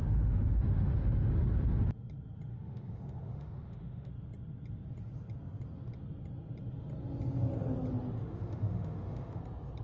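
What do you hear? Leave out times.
Road noise inside a moving car: a steady low rumble of tyres and engine at highway speed.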